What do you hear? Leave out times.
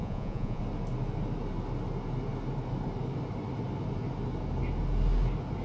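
Steady low rumble of background noise.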